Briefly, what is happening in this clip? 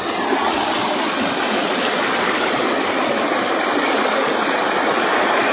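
Rushing water of a monsoon-swollen waterfall stream.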